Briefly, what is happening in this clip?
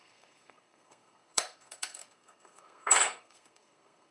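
Handling and opening the cardboard folder that holds a replacement compression-driver diaphragm on a wooden workbench.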